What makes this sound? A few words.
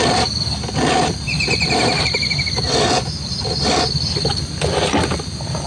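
chainsaw file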